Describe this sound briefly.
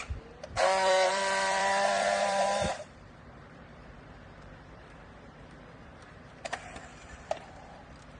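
Handheld battery-powered strapping tool working a plastic strap round a bale: its motor runs in short uneven bursts.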